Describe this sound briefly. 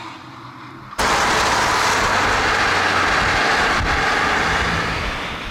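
VW Golf R prototype's turbocharged four-cylinder engine driving at speed, with tyre and wind noise.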